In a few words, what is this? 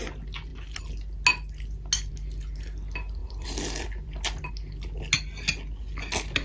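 cutlery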